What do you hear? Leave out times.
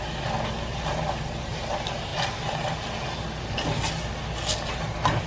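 Silicone spatula stirring and scraping bubbling caramel in a stainless steel saucepan.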